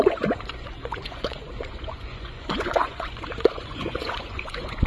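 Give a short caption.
Thick muddy water sloshing and splashing irregularly as a person wades waist-deep and gropes through it by hand.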